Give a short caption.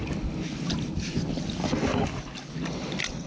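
Light water sloshing and a few short splashes and knocks as hands work a large bream out of a landing net held in the water.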